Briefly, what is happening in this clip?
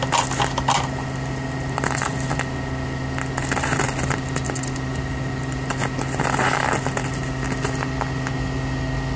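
High-voltage arc from a ZVS-driven flyback transformer burning through a light bulb's broken glass to the filament: irregular crackling snaps over a steady electrical hum.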